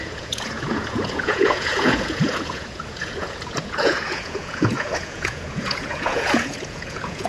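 Swimming-pool water splashing and lapping in small, irregular splashes close by, from a child's hand moving in the water at the pool steps and children swimming.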